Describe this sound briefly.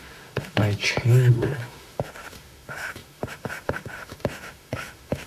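A stylus tapping and scratching on a tablet's glass screen as handwritten equations are written, in sharp little clicks that run throughout.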